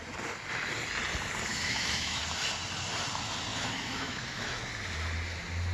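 Snow shovel blade pushed along a partly cleared sidewalk, a steady scraping hiss of blade and snow over pavement. About five seconds in, a low steady hum comes in under it.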